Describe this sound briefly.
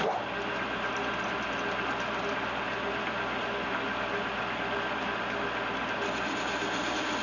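A couple of sharp clicks from the lathe's quick-change tool post.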